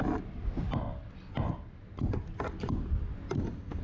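Pestle pounding green herbs in a mortar: about ten dull thuds at an uneven pace, roughly two a second.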